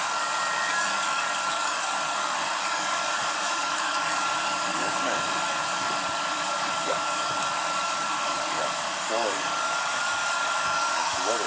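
Heavy-duty 1200-degree electric heat gun running steadily, its fan blowing a rush of hot air with a steady whine, aimed into a grill's charcoal briquettes to ignite them without lighter fluid.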